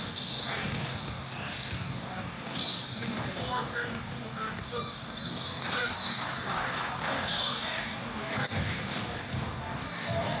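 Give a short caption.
Basketball being bounced on a hardwood gym floor, with short high-pitched sneaker squeaks and scattered voices of players and onlookers, all echoing in a large hall.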